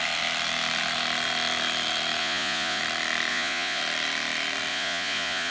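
Electric carving knife running steadily, its reciprocating blades sawing through the layered foam of a seven-inch mattress, cutting really well.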